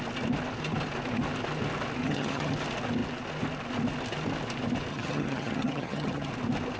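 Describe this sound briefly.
Heavy monsoon rain drumming on a car's roof and windows, heard from inside the cabin.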